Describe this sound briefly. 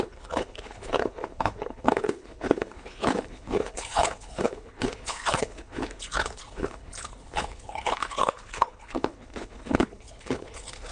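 Chunks of hard, clear ice being bitten and chewed, a dense, irregular run of sharp cracks and crunches.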